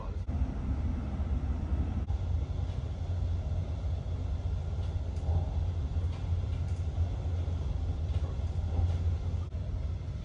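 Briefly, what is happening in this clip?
Train running, heard from inside the carriage: a steady low rumble of wheels on track.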